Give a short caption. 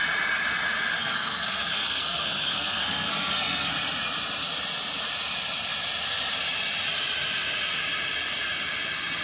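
SIAI-Marchetti S.211 jet trainers taxiing, their Pratt & Whitney JT15D turbofans running with a steady high whine over engine noise.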